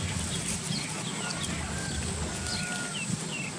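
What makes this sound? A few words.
animal calls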